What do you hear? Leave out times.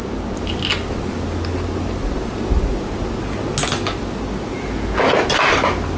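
Steady low room hum with a few faint clicks.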